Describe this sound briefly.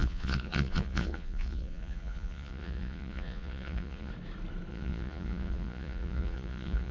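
Riding noise from a bicycle on the road, picked up by an action camera: wind rumbling on the microphone and tyre and road noise.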